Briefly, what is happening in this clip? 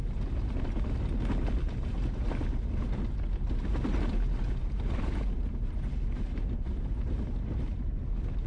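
A vehicle driving on a gravel road: steady low rumble of tyres on loose gravel and engine.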